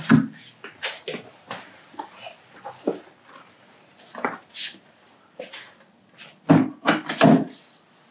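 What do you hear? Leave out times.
Column sections of JBL PRX One column-array speakers being handled and slotted into their subwoofer bases: a series of irregular knocks and clunks with quiet gaps between.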